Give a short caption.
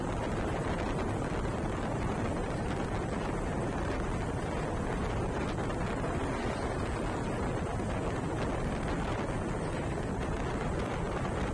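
Steady, loud rush of wind buffeting the microphone at the open door of an express train running at high speed, mixed with the train's running noise on the track.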